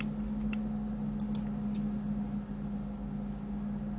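A few faint computer keyboard and mouse clicks, about six in the first two seconds, over a steady low hum.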